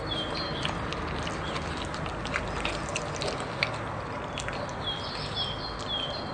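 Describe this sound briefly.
Two cats chewing wet cat food, with scattered wet clicks and smacks as they eat. A small bird chirps in short runs of quick high notes several times in the background.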